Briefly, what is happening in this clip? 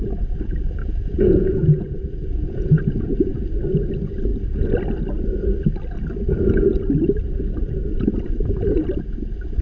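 Muffled underwater noise heard through a camera held just below the sea surface: a constant low rumble with irregular gurgling surges of moving water and scattered short clicks.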